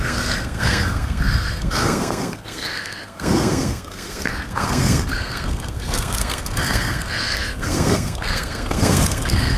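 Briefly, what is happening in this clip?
Wind buffeting the camera's microphone and tyres rolling over dirt as a 2015 Norco Sight A7.2 mountain bike rides down a dirt trail.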